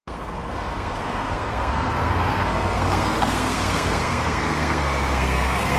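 Diesel engine of a double-decker bus running in street traffic, a steady low rumble over road noise that cuts in suddenly just after the start and grows gradually louder as the bus draws near.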